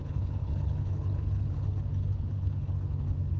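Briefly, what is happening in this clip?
1960 Alfa Romeo Giulietta Sprint Veloce's twin-cam four-cylinder engine pulling steadily under load, heard from inside the cabin.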